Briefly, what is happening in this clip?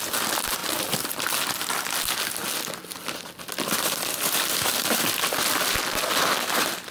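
Plastic packaging crinkling and rustling in hands as a polyethylene mailer bag is worked open and a bubble-wrapped bundle of bottles is pulled out of it. The crackle is continuous, with a few short pauses and occasional sharp clicks.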